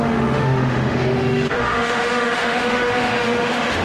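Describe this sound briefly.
Super GT race cars passing one after another at racing speed, their engines running hard without a break.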